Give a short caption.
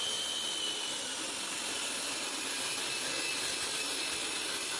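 Handheld circular saw cutting through a WPC (wood-plastic composite) door board.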